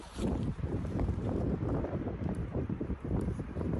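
Wind buffeting a handheld phone's microphone, a loud, uneven low rumble, with fingers rubbing on the phone close to the mic.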